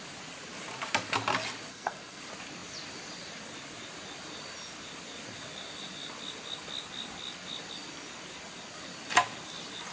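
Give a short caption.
A shallow rocky stream trickling steadily.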